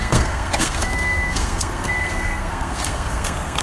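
Power liftgate of a 2008 Chrysler Town & Country unlatching with a click, then its warning chime beeping three times, about once a second, as the gate rises. A few faint clicks follow.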